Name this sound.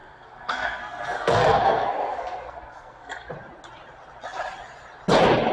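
hockey puck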